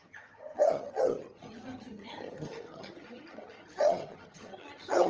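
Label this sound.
dog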